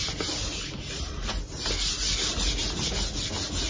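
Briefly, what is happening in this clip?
Hands rubbing the back of a sheet of paper laid on a gel printing plate, palms sliding over the paper in quick repeated strokes, burnishing it to pick up the paint for a print.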